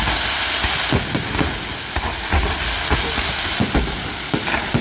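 Fireworks display: aerial shells bursting in a rapid string of booms, about two a second, over continuous crackling and hiss from the glittering effects.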